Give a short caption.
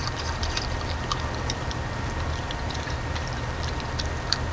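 Small, irregular clicks and scratches from a raccoon handling things with its paws at a wooden wall, over a steady electrical hum with a faint high whine from the camera's recording.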